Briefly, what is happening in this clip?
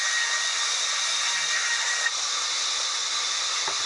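Sawmill saw running steadily and cutting through a wooden plank: a continuous high hiss with a faint whine, broken by a few small knocks.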